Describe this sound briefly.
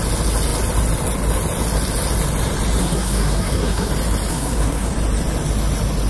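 Compost turning machine running steadily as it churns wet straw compost for button mushrooms, a continuous engine-and-machinery drone with no pauses.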